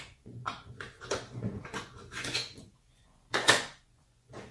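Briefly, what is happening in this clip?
Hands handling a hard-plastic scale RC crawler body and its roof-rack accessories: a run of small clicks, knocks and rustles.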